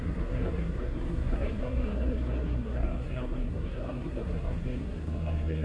Barcelona: Tram stop with radio
Barcelona, Spain